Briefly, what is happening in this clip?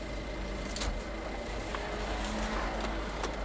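Abarth 124 Spider's engine idling steadily in the stationary car, with a few short knocks and clicks as the driver climbs into the seat.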